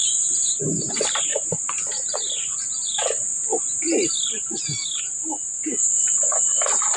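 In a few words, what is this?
insects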